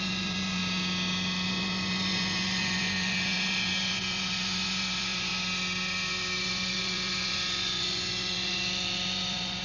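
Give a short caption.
Radio-control model helicopter's small two-stroke glow engine and rotors running steadily in flight.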